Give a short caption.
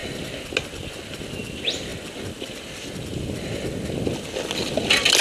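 Mountain bike rolling over a sandy, rocky trail, with steady tyre and drivetrain noise.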